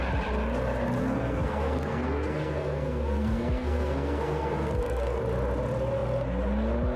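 BMW E46 drift cars' engines revving, the pitch rising and falling again and again as they slide, with tyres squealing.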